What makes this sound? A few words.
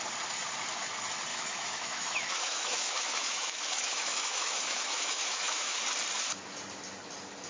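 outdoor ambience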